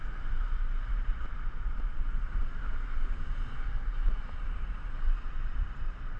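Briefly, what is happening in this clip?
Wind buffeting a bicycle-mounted GoPro's microphone during a ride, a steady low rumble with a hiss of traffic and tyre noise over it. A few sharp knocks break through.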